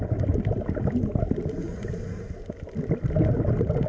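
Scuba regulator exhaust bubbles heard underwater: a loud, continuous gurgling with a low rumble and small crackles, easing a little past the middle and swelling again near the end.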